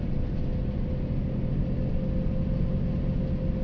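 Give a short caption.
Volvo B9TL double-decker bus's six-cylinder diesel engine running steadily under way, heard from inside the upper deck, its pitch slowly rising and falling a little.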